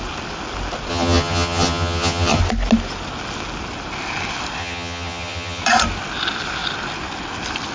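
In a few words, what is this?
knocks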